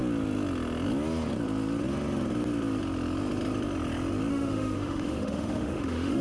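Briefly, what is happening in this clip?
Dirt bike engine being ridden hard, its note rising and falling continuously with throttle and gear changes as it works through soft sand.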